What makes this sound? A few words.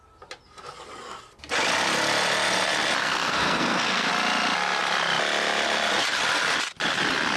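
jigsaw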